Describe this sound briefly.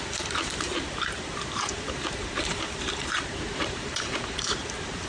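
Close-up chewing and biting of french fries: a run of irregular, sharp crunches.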